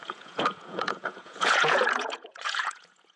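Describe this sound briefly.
Water sloshing and gurgling around the microphone.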